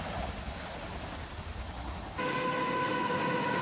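A Chinook tandem-rotor helicopter running in a low hover, a steady low rumble. After about two and a half seconds it switches abruptly to a diesel freight locomotive sounding its horn, one steady, louder note held through the end.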